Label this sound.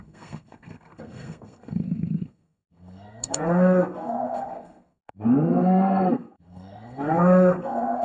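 leopard, cow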